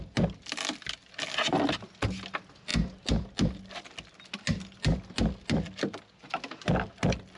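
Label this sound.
hammer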